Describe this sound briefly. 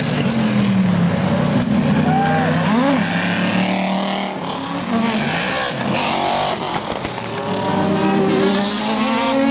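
A string of sports racing cars passing at speed one after another, their engine notes rising and falling in pitch as each car goes by.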